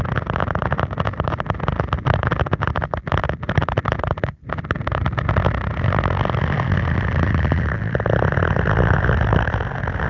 Sound effects > Other
I used the Jez Riley French 'Ecoutic' contact microphone with probe to record the probe moving along the outside of a beanbag.
movement, Contact, Mic, Scratch, friction, scrathing